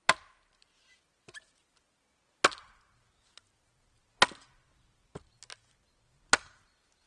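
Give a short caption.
A Gränsfors Bruk axe chopping into green sapling wood on a chopping block.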